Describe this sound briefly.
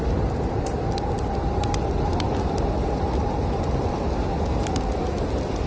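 Snowstorm wind making a steady low rumble, with a faint howling whistle that rises and falls now and then, over the scattered crackles and pops of a wood fire.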